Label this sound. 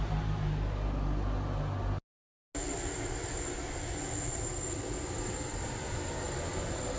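jet engine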